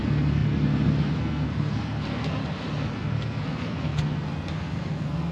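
A steady low mechanical hum, with a few faint clicks of a screwdriver and wire terminals being worked on an outlet receptacle.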